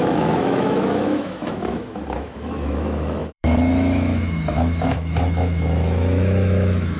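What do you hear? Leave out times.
Heavy diesel dump-truck engines revving hard under load, in three short clips that cut abruptly into one another.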